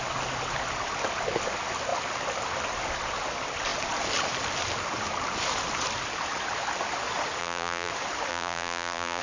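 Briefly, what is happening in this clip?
Steady sound of running water at an even level, with a few faint clicks scattered through it.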